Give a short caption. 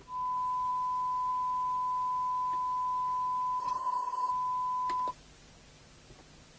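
Steady 1 kHz test tone from a signal generator, heard through an FM CB radio's speaker as the squelch opens on the signal while the squelch preset is being set.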